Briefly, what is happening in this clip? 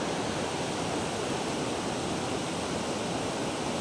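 Waterfall and rapids rushing over rock ledges: a steady, even rush of white water that does not change.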